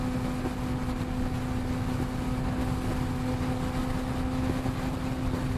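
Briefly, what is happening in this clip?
Suzuki GSX-R sportbike's inline-four engine running at a steady cruising speed, a constant droning note that holds nearly the same pitch throughout, under the low rush of wind noise.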